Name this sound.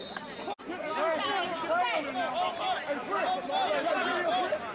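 whistle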